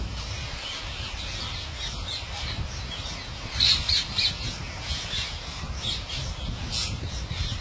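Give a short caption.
A large flock of rose-ringed parakeets calling, with many shrill squawks overlapping without a break.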